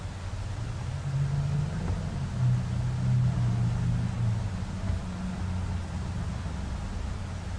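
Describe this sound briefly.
Steady low hum and hiss of background noise.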